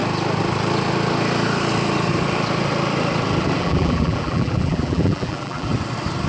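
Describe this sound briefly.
A motorbike's small engine running while it is ridden, with wind buffeting the microphone.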